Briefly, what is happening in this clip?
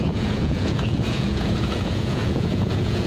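Road vehicle's engine running steadily at speed, with wind buffeting the microphone.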